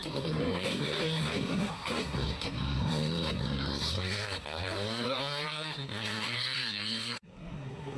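Rally car engine revving hard as the car accelerates away, its pitch climbing, dropping at each gear change and climbing again several times. The sound cuts off abruptly about three-quarters of the way through.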